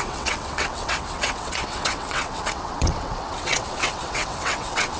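Spice being shaken from a container over raw lamb shanks: faint, light shaking strokes a few times a second, with one low thump about three seconds in.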